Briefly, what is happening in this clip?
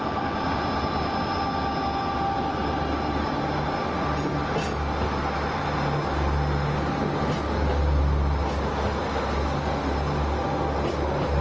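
Diesel trains at a station platform, running steadily with a held whine.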